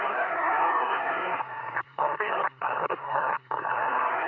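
Police scanner radio channel carrying a loud rush of static and muffled noise over a steady hum. The transmission breaks up and drops out several times in the middle, then comes back.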